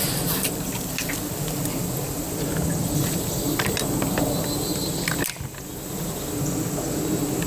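Steady electric hum of a bow-mount trolling motor, broken by a few sharp clicks. After the loudest click, a little past halfway, the hum drops out for about a second, then resumes.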